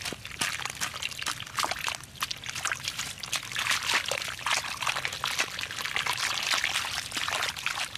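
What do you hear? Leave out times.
Muddy water running and trickling through a shallow channel cut in wet soil, with a hoe scraping and chopping into the mud.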